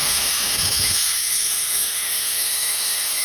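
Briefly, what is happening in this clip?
A 3 ft narrow-gauge steam locomotive venting steam with a loud, steady hiss from low beside its cylinders.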